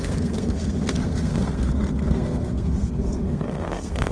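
A Lego Technic RC car driving over dirt and gravel: a steady low whir from its electric motors and gearing, with a few faint clicks.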